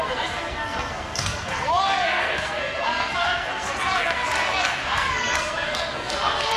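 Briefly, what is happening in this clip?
Dodgeballs bouncing and hitting the hard gym floor, several sharp thuds, among players' shouts and calls.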